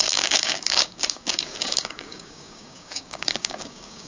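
Crinkling of a thin plastic medal bag being handled as the medals are pulled out: a dense run of short crackles for about two seconds, then only a few scattered ones, with more crackles again near the end.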